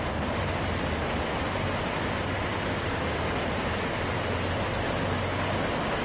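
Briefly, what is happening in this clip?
Swollen, muddy river in flood rushing past: a steady, unbroken rush of water noise.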